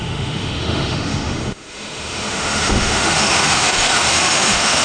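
A low vehicle rumble that cuts off abruptly, then jet engine noise: a rushing hiss with a steady high whine that grows louder over a couple of seconds and holds.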